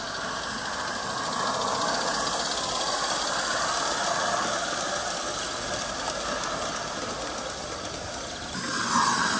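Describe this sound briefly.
Live-steam garden-scale locomotive hauling coaches and wagons along the track, with a steady hiss of steam and the rattle of wheels on rail.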